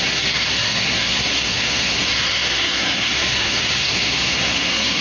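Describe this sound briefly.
Water pump running steadily as it fills a steam locomotive's water tank, which is nearly full.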